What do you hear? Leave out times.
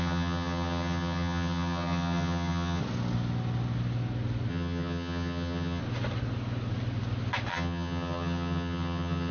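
Bobcat 325 mini excavator's diesel engine running steadily under hydraulic load while the boom, arm and bucket work.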